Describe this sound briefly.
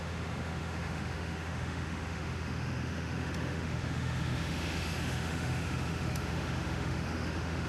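An engine running steadily at low, even revs.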